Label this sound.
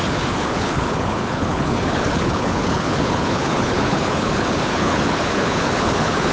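surf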